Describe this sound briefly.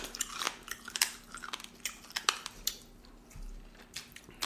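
Close-up eating sounds: chewing and biting on curried duck meat.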